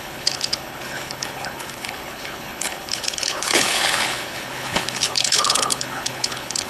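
Utility knife blade slitting plastic shrink wrap along the edge of a cardboard box: small scattered clicks and crinkles, with a longer scraping swish about three and a half seconds in and a cluster of crinkling about five and a half seconds in.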